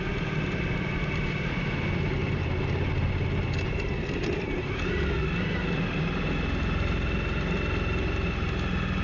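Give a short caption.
Suzuki V-Strom 1000's V-twin engine running under way on a dirt road, its note mostly steady and wavering a little with the throttle, over wind and road noise. A few sharp ticks stand out briefly.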